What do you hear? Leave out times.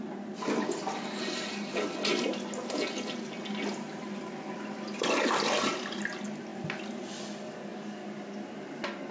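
A Kohler toilet flushing. The water rushes into the bowl and swirls down the drain.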